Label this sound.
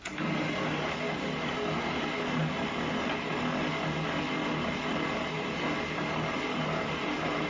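toy washing machine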